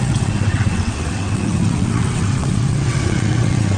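A motor vehicle engine running, heard as a steady low hum.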